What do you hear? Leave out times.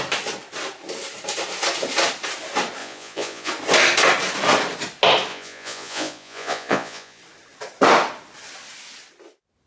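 Knocks, cracks and scrapes of a wooden kitchen base cabinet being taken apart, its back panel being worked loose, in an irregular run with several sharp loud cracks.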